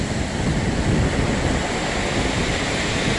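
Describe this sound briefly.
Rough surf breaking among rocks and washing up a pebble beach.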